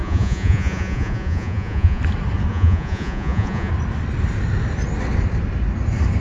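Intermodal freight train's double-stack well cars rolling slowly past close by: a steady low rumble of steel wheels on the rails.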